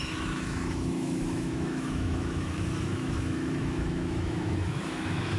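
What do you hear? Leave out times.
An engine running steadily, with an unsteady low rumble beneath it.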